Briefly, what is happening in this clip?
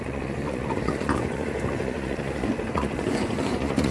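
Small fishing boat's engine running steadily, with a few scattered knocks and clicks on board.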